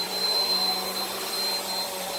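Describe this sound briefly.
Bissell Powerforce Helix bagless upright vacuum running while pushed over carpet: a steady motor drone with a thin high-pitched whine on top, its pitch wavering slightly.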